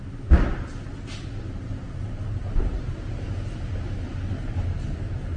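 Low, steady rumble of a route bus's engine idling at the stop, with a sharp knock about half a second in and a softer one near the three-second mark.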